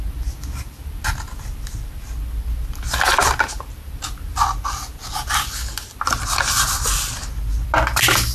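Craft knife blade scraping and cutting along the edge of a plastic Hot Wheels blister pack on its cardboard card, in a few short bursts of scratching; the loudest comes about seven and a half seconds in.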